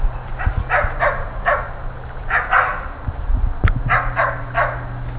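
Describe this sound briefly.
A dog barking.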